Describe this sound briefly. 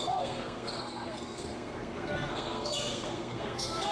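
Live basketball game sound in a large echoing gym: a ball dribbling and bouncing on the hardwood court, short sneaker squeaks, and players calling out. A steady low hum runs underneath.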